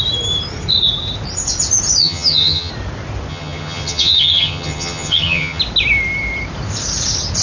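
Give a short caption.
Woodland birdsong: several small birds chirping and trilling in quick phrases, over a steady low background hum.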